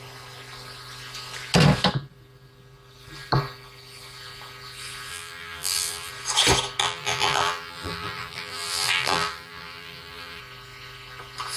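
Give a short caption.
Hot air rework gun blowing on a chip on a laptop motherboard to desolder it for BIOS reprogramming.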